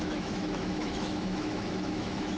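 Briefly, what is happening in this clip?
Cabin noise of a Boeing 767-300 taxiing: the jet engines running steadily, with two held low hum tones over an even rushing noise. A few faint knocks come through now and then.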